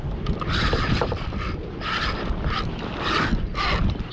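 Fishing reel working in short rasping spells as the angler fights a hooked catfish that is running for cover, over a constant low rumble.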